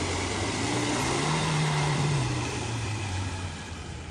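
Off-road SUV's engine revving up to a peak about two seconds in, then easing back off, as it works over rough ground.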